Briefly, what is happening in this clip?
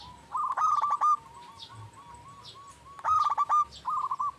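Zebra dove (perkutut) singing its rolling coo.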